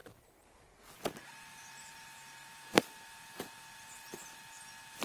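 Handling of a scoped rifle during dry practice mounts: a few sharp clicks and knocks, the loudest about three seconds in. A steady electrical hum comes in about one and a half seconds in.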